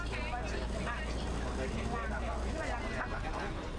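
Steady low drone of a vehicle engine and road noise heard from inside the cabin, under people talking in Vietnamese. The deepest part of the drone drops away about three seconds in.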